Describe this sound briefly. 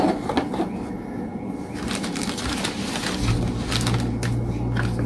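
Plastic packaging and paper rustling and crinkling in irregular clicks as a diamond painting kit's plastic-wrapped pieces and paper pamphlet are handled.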